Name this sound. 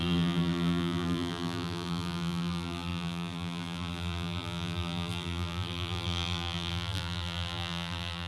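engine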